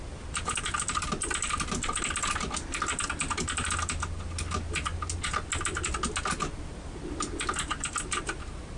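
Typing on a computer keyboard: a fast run of key clicks for several seconds, a short pause, then a shorter run of keystrokes.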